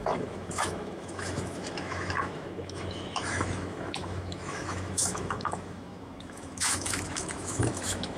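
Footsteps crunching dry leaf litter and twigs on a narrow concrete hillside path: scattered small crunches and clicks, with a cluster of louder ones about six and a half seconds in.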